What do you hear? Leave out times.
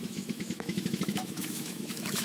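Hands scooping muddy water out of a shallow hole and flinging it aside.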